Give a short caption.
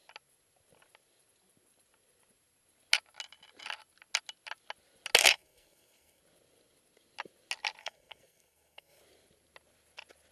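Boots and gloved hands scrambling over limestone rock: scattered sharp clicks, knocks and scrapes in irregular clusters.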